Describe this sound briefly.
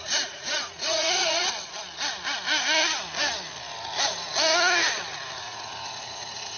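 Nitro RC monster truck's small two-stroke glow engine, revving up and falling back again and again as the throttle is worked while the truck drives off-road. It comes with several short bursts of loud rushing hiss.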